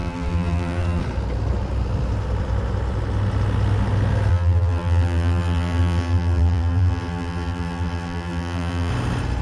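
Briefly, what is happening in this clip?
Bobcat E63 compact excavator's diesel engine running steadily as the boom and arm are worked.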